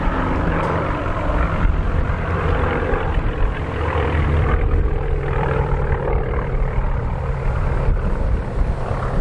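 Vintage twin-engined piston aircraft flying overhead: a steady drone of propellers and engines.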